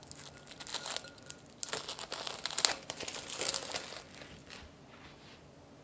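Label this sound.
plastic wrap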